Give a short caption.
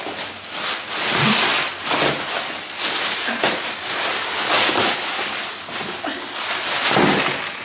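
Tissue and packing paper rustling and crinkling as it is handled and pulled out of a shoe box, with louder crinkles a few times.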